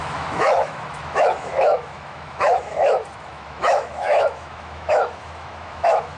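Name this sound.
dog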